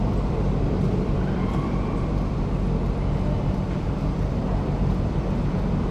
Main railway station Zagreb
kolodvor, main hall, part of the EBU sound workshop
City of Zagreb, Croatia, June 2010